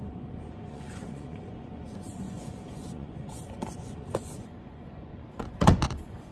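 Handling noises and a couple of light clicks, then a laptop set down on a desk with a short cluster of knocks about five and a half seconds in.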